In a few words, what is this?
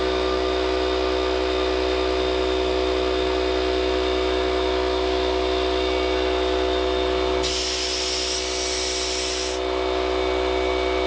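air compressor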